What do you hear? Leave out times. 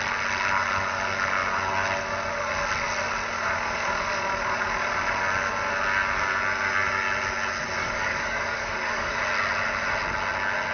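Steady running of a small turbine helicopter and the engine-driven aerial tree saw hung beneath it. The rotor, turbine and the saw's spinning circular blades blend into one even mechanical sound.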